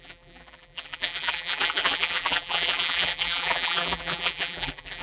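Plastic wrapper of a 2021-22 Upper Deck Marvel Annual trading card pack being torn open and crinkled. It is a dense, crackling rustle that starts about a second in and lasts about four seconds.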